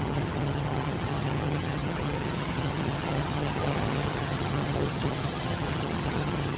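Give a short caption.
Water pouring over a small concrete weir into the pool below, a steady rushing.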